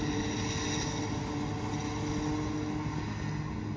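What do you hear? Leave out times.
New Holland self-propelled forage harvester running steadily under load while chopping standing corn for silage, with the silage truck running alongside.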